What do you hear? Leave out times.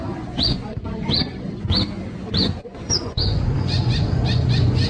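Olive-backed sunbird singing.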